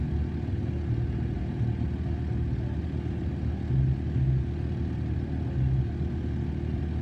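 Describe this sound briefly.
Steady low rumble heard from inside a stopped car while a freight train of tank cars and gondolas rolls past, with no distinct wheel clicks or horn.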